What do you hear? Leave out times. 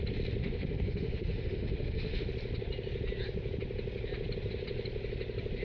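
An engine idling steadily, a low even running sound with a fast regular pulse, with faint light ticks over it.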